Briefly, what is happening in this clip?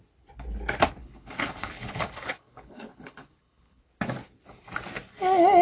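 Scattered clicks, taps and rustling from a device being handled close to the microphone.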